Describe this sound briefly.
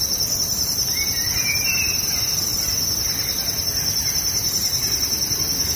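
Tropical forest ambience: a steady high-pitched insect drone.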